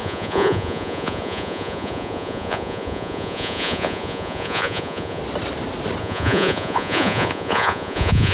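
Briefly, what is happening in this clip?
A backpack being packed and closed by hand: a string of short clicks, rustles and a zip.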